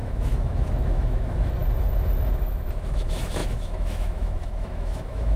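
Low, steady in-cabin rumble of a Toyota Lite-Ace van's 1.5-litre engine and tyres as it rolls slowly over a speed bump, with no hard thump from the suspension. There is a light click a little past halfway.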